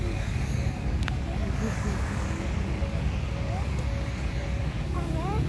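Steady low rumble of outdoor background noise. A faint voice joins near the end.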